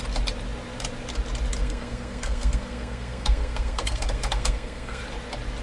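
Typing on a computer keyboard: irregular keystrokes, some in quick runs, over a low steady hum.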